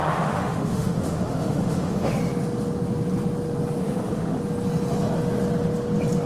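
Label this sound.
ambient noise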